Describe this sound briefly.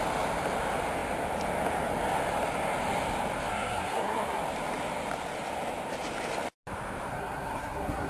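Train running past on the nearby track.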